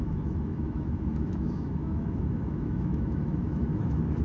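Steady cabin noise of a Boeing 737-800 taxiing, heard inside the cabin over the wing: a low, even rumble from its CFM56 turbofan engines at taxi power, together with the airframe and rolling gear.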